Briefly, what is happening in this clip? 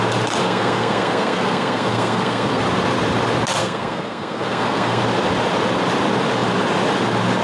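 Steady room hum and hiss.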